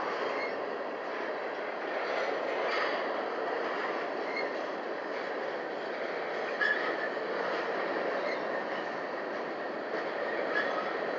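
Covered hopper cars of a very slow grain train rolling past on the rails: a steady rumble of wheels on track, with short high wheel squeaks every few seconds, the sharpest about halfway through.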